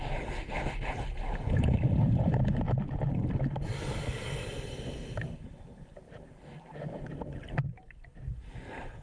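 Scuba regulator breathing recorded underwater: a loud rumble of exhaled bubbles about one and a half seconds in, then a hiss of inhalation lasting over a second. Scattered knocks follow near the end.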